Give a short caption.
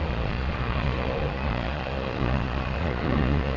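Double-stack intermodal container cars of a freight train rolling past, a steady noise of steel wheels on rail.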